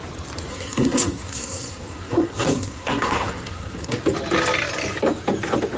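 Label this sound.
hum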